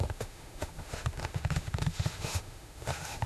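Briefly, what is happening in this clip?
Fingers tapping and scratching on the glossy cover of a Wildlife Fact File binder held close to the microphone. The taps are irregular.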